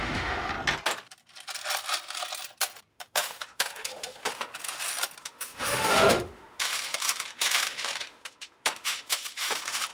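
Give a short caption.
Loose metal bolts and screws clattering and jingling in wooden hardware drawers: a rapid, irregular run of small metallic clicks and rattles.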